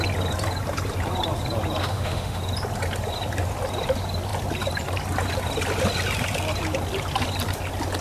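Riverbank ambience: a steady trickle and lap of water against rocks over a steady low hum, with faint indistinct voices of other people.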